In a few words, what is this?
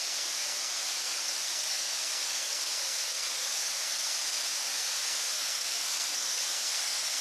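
waterfall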